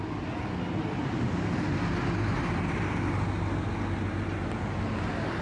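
Motor traffic: a low engine hum over a steady outdoor rumble, swelling about two seconds in and easing off again.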